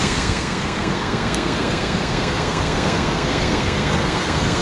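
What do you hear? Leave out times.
Ocean surf breaking and washing over rocks.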